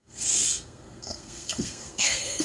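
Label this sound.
laughter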